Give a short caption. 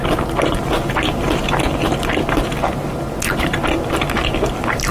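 Close-miked eating sounds of creamy ribbon pasta and hamburg steak: steady wet chewing with many small mouth clicks.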